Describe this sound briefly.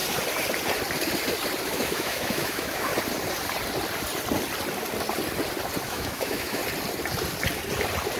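Many people wading and running through shallow seawater, a steady irregular splashing of legs through the water, with wind on the microphone.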